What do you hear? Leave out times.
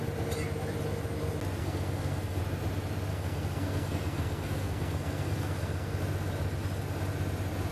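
Steady low drone of engine and road noise inside a moving coach at highway speed.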